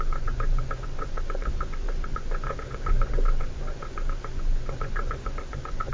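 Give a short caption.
A 4x4's engine running with the cabin rattling and knocking as the vehicle drives over a rough, muddy off-road track.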